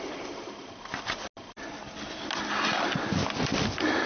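Footsteps crunching in snow, irregular and getting louder over the last second and a half, after a faint stretch with a few clicks and a brief dropout.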